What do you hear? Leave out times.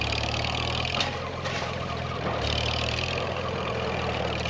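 Farmall H tractor's four-cylinder engine running.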